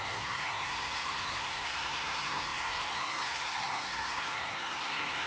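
Handheld electric hair dryer running steadily at close range, its airflow a constant loud hiss, as it blows through hair being lifted with a comb.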